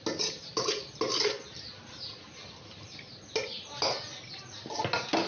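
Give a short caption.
A metal spoon clinking and scraping against a metal mixing bowl while boiled dumplings are tossed in grated coconut.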